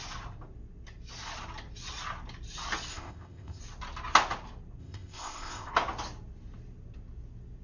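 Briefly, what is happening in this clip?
Small VEX IQ robot's electric motors whirring in many short bursts as it drives, turns and stops.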